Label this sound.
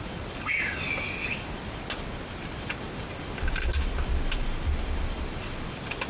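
outdoor ambience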